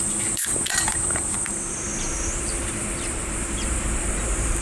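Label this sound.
insects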